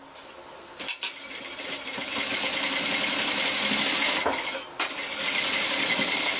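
Sewing machine stitching a seam through layers of cotton cloth. It speeds up to a steady run about half a second in, stops for a moment just before four and a half seconds in, then runs on.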